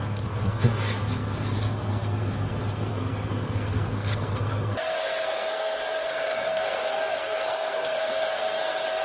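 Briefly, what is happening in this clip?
Metal tool handling on an engine bench: a short scraping rattle and a few sharp clicks.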